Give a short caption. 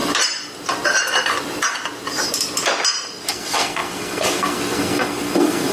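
Metal clinks and clanks of a steel tube being handled and fitted over a ratchet as a cheater bar for breaking loose cylinder head bolts.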